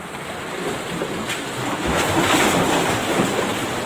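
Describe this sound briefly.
Sea waves washing against a rocky shore, with wind on the microphone.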